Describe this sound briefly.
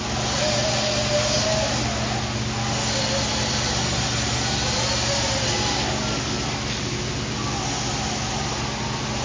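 MN99s RC crawler's small electric motor and gearbox whining as it drives.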